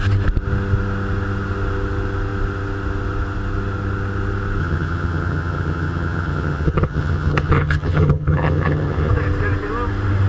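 Steady drone of a skydiving jump plane's engines heard from inside the cabin. Knocks and rustling of gear against the camera come about seven to eight and a half seconds in.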